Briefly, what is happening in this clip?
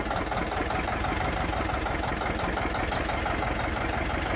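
John Deere 70 two-cylinder tractor engine running steadily under belt load, driving an antique circular sawmill.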